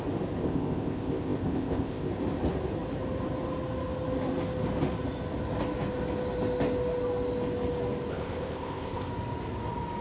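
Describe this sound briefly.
Suburban electric local train running at speed, heard from its open doorway.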